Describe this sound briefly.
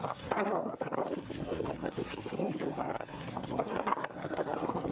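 Bare feet wading and splashing through shallow water, a continuous irregular sloshing, with wind buffeting the microphone.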